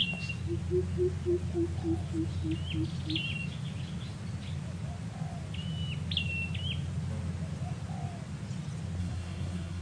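Birds chirping in short high clusters, three times, with a low note repeated about three times a second from about half a second in until about three and a half seconds in, over a steady low hum.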